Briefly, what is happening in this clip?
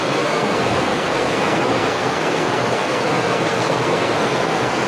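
Heavy rain falling, a steady even hiss with no letup.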